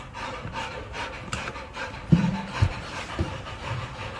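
Rottweilers panting, a faint rhythmic breathy hiss, with a couple of brief low sounds about halfway through.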